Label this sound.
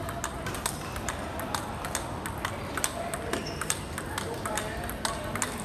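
table tennis ball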